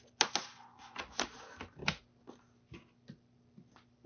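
Laptop power adapter and its cord being handled and plugged in: a rustle with several sharp clicks and knocks over the first two seconds, then a few faint taps.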